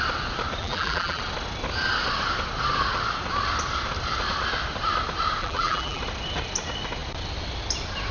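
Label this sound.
crow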